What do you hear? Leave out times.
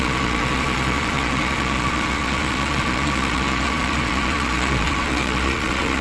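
Heavy diesel engine idling steadily.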